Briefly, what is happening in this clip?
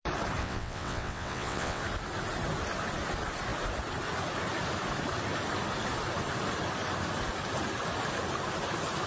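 Loud, steady rushing noise with a water-like character.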